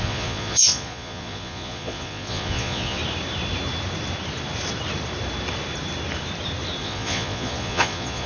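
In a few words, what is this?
outdoor ambience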